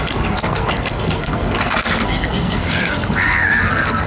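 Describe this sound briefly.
Waterfowl on a loch: a few short calls against a steady low outdoor rumble.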